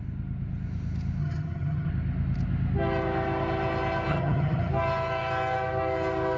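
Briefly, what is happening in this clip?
Diesel locomotive air horn sounding a chord of several tones.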